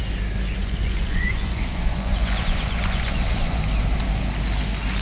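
Wind buffeting the phone's microphone, a steady low rumble, with faint bird chirps and calls above it, including a short rising call about one and a half seconds in and a quick run of chirps about two and a half seconds in.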